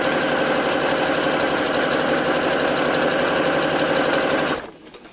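Pfaff Quilt Ambition electric sewing machine running steadily at speed, stitching through layers of burlap. It stops abruptly about four and a half seconds in, and a couple of faint clicks follow.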